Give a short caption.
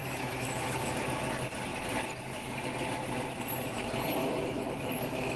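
Classic cars and hot rods, including a lifted pickup, rolling past one after another at walking pace, their engines running at low idle with a steady low rumble.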